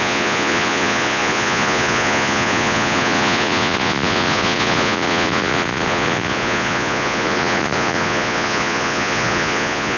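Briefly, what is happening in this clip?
Sea surf washing against a rocky shore: a steady, even rush of waves.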